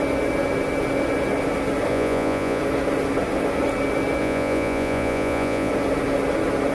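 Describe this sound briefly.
Steady mechanical drone of running machinery.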